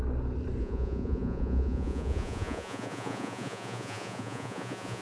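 A pair of Suzuki 350 hp outboards droning as the RIB gets onto the plane, with water rushing along the hull and wind on the microphone. About three seconds in, the low engine drone drops away, leaving the rush of water and wind.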